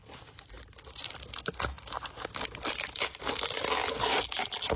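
Foil baseball-card pack wrappers crinkling and crackling as glued packs are peeled loose from each other, with some tearing. It builds about one and a half seconds in, is loudest in the second half, and ends with one sharp snap.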